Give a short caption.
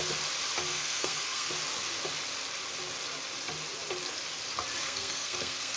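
Onion and tomato masala with its spices sizzling in hot oil in a wok while a wooden spatula stirs it, scraping and giving irregular knocks against the pan.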